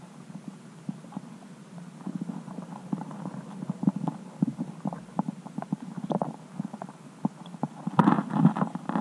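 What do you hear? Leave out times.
Muffled underwater sound picked up by a submerged camera under the ice.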